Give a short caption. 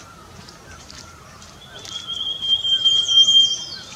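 Wild birds calling in forest. Soft short chirps repeat throughout.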